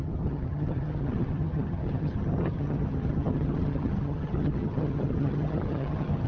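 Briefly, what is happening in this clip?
Steady wind and road rumble of a car on the move, with wind buffeting the microphone.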